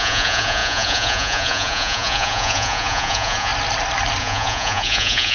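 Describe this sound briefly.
A quick run of sharp clicks.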